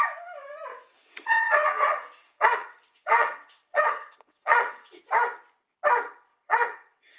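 Working Springer Spaniel barking. It opens with a long, wavering whine-yelp, then settles into a steady run of sharp barks about one and a half a second.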